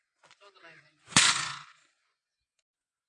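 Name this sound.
stick hit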